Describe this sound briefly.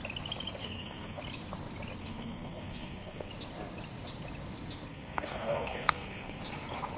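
Steady high-pitched drone of insects, over which a deer can be faintly heard wading and splashing through shallow pond water.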